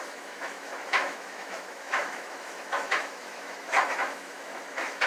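Cat at a tin can on the floor, the can making short sharp scrapes and knocks about once a second as the cat works at it.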